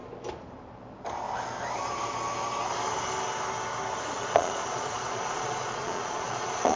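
Electric mixer switched on about half a second in and running steadily, whipping a firm coconut montée cream; a couple of sharp knocks rise over it later.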